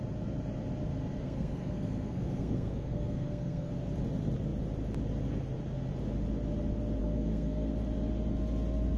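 City bus driving along, heard from inside the cabin: a steady low rumble of engine and road with a faint steady whine over it. The low rumble grows heavier about two-thirds of the way through.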